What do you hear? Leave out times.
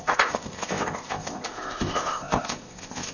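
Birds cooing and calling in short repeated calls, with scattered knocks and scuffles from rabbits moving about on a wire-floored hutch.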